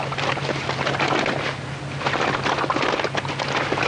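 Dense, irregular crackling and rustling of plastic sheeting as lively fish thrash inside a keep sack and hands work at it.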